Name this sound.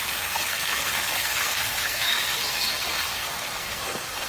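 water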